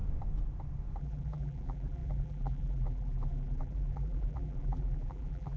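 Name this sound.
turn signal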